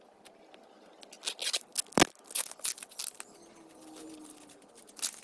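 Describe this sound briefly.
Cardboard parcel wrapped in plastic packing tape being handled and cut open with scissors.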